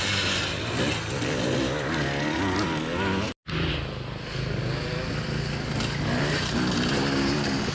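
Enduro dirt bike engines revving and running under load, the engine note rising and falling with the throttle. A little over a third of the way in, the sound cuts out for an instant, then other bikes' engines carry on, close by.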